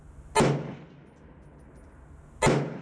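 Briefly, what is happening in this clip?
Ruger SFAR semi-automatic .308 rifle firing ten single shots, each a sharp report with a short ringing tail.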